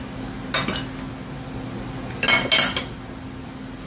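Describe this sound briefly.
Metal fork and spoon clinking against a ceramic dinner plate.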